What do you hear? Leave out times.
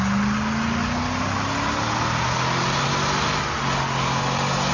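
Chevrolet Silverado pickup doing a burnout: the engine is held at high revs while the rear tyres spin and squeal on the pavement.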